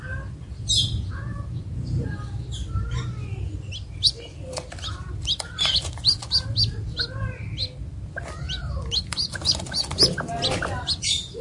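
Newly hatched chick peeping in many short, high chirps, thickest through the middle, with softer lower calls from the broody hen sitting over it.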